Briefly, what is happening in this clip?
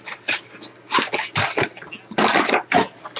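Plastic shrink-wrap and foil card-pack wrappers crinkling and tearing in quick, irregular bursts as a 2017 Bowman Chrome baseball card box is unwrapped and its packs are pulled out.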